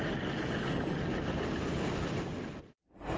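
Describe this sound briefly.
Passenger train running on the rails, heard from aboard its Chinese-built carriages: a loud, steady running noise.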